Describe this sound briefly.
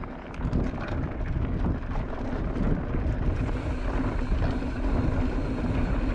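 Mountain bike rolling along a dirt trail: steady tyre and rushing wind noise.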